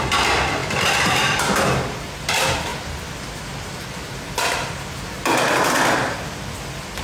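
Kitchen clatter: knocks and rattles of items being moved around in a lower kitchen cupboard, in a handful of separate bursts.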